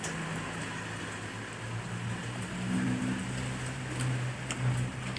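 Close-up eating sounds: chewing and fingers pulling apart sauce-coated squid, with a few small wet clicks over a steady background hiss.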